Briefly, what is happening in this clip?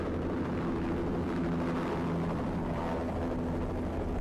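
A steady, low mechanical drone with a constant-pitch hum and a rushing haze above it.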